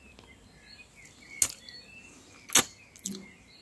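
Two sharp clicks about a second apart, the second the louder, then a softer click, over faint scattered birdsong.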